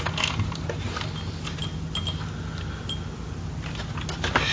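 Plastic snap clips of an HP Pavilion 17 laptop's palm rest clicking and popping as it is pried up by hand from the bottom case, a scatter of small irregular clicks with some plastic rubbing.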